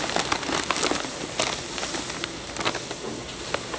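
Cheese coin bread cooking in hot metal molds: a steady sizzling hiss with frequent sharp clicks and clinks of metal.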